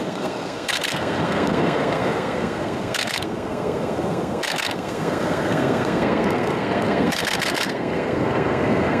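Camera shutter firing: single shots a couple of seconds apart, then a quick burst of several frames about seven and a half seconds in, over the steady wash of surf on the beach.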